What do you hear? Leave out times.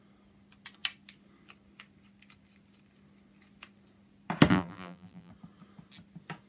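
Small screwdriver working the screws out of a steam cleaner's vibratory solenoid water pump: faint metal scratches and light ticks.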